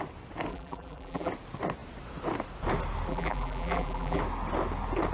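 Hand digging in soil and dry leaf litter: irregular small scrapes and crunches, several a second, with a faint low rumble setting in about two and a half seconds in.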